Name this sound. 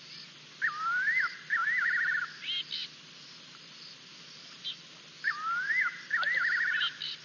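bird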